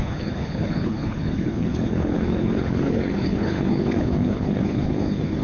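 A steady low engine-like drone of a distant motor, with faint high chirps repeating in short runs over it.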